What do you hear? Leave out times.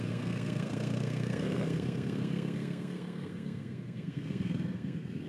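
Small automatic motor scooters of a riding group, Honda Beat types, running at low road speed with their engines humming steadily.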